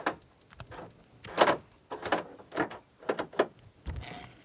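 A vehicle's rear door handle and latch being tried, a string of irregular sharp clicks and clunks, the loudest about one and a half seconds in; the door is locked.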